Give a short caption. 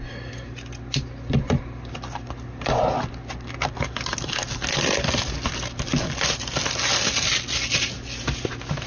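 A retail box of trading cards being torn open and unpacked by hand: two long stretches of tearing and crinkling of the wrapping, cardboard and foil card packs, with scattered sharp taps and knocks from handling.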